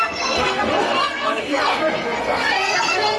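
A crowd of young schoolchildren chattering and calling out all at once, many overlapping high voices with no single voice standing out.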